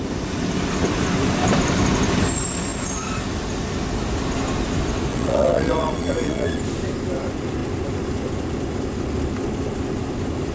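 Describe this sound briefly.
Passenger train running, heard from an open window on board.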